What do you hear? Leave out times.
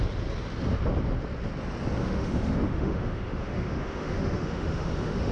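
Wind buffeting the microphone of a bicycle-mounted camera.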